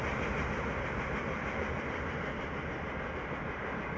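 Freight train of tank wagons rolling away along the rails: a steady rumble of wheels on track that slowly fades as the train recedes.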